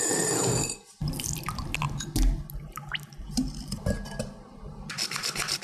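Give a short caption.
Food-preparation sounds in a glass mixing bowl.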